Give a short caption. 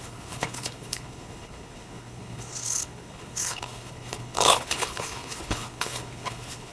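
Scissors snipping through canvas fabric to trim the corners of a fabric-covered board: irregular short snips and clicks, with a few brief rustles as the fabric and board are handled.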